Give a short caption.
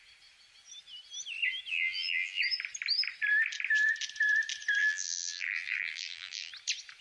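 Small songbirds calling and singing: bursts of rapid, high chirps and trills, one after another, with short gaps between them.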